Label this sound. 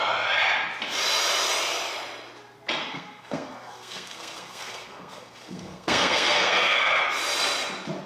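barbell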